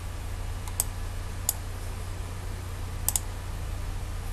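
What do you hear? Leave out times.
Computer mouse clicking.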